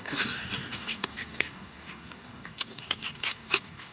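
A Yorkshire terrier gives a short whimper about half a second in. Then come a string of sharp clicks and rubbing as its fur brushes against the microphone.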